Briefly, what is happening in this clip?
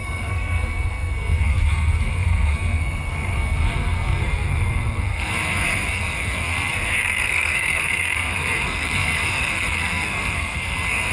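Air rushing over the camera of a paraglider in gliding flight.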